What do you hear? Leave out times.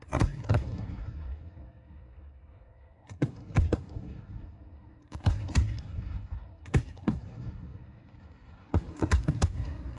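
Professional display shells firing from ground racks of mortar tubes.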